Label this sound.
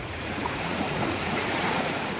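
sea waves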